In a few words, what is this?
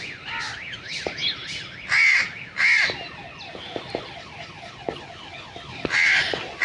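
parakeet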